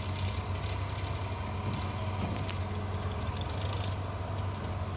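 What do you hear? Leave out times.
Diesel engines running steadily: a Caterpillar hydraulic excavator working as it digs soil and loads a tractor trailer, with a farm tractor idling alongside.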